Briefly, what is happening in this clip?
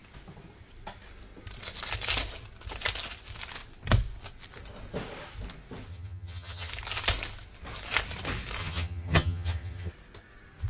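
Foil trading-card pack wrappers being torn open and crinkled, in repeated stretches of rustling and crackling.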